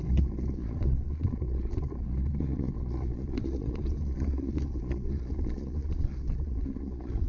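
Wind buffeting the microphone of a camera on a cyclocross bike being raced, a steady low rumble, with scattered clicks and rattles from the bike running over rough ground.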